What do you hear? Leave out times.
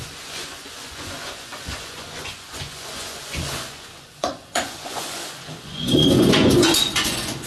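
The lift car's collapsible metal gate being pulled shut.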